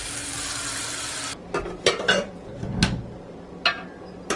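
Kitchen tap water running into a rice cooker's inner pot, stopping abruptly about one and a half seconds in. It is followed by a handful of knocks and clinks of pot and glass as a glass bowl of minced pork is set into an Aroma rice cooker for steaming. The deepest knock comes about three seconds in.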